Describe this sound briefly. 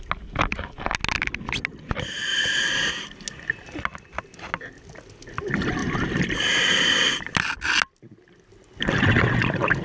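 Scuba diver breathing through a regulator underwater.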